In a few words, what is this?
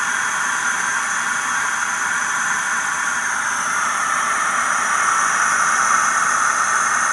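rice cooker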